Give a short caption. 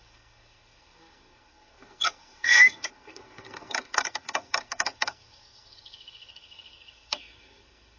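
Small songbirds singing short, high, repeated phrases that fall in pitch.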